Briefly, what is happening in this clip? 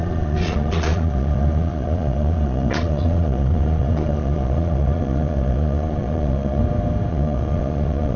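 Bombardier TRAXX BR186 electric locomotive running slowly through a freight yard, heard from inside the cab: a steady low rumble with a constant motor hum.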